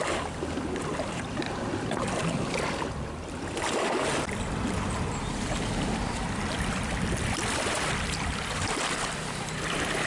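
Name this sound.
lake waves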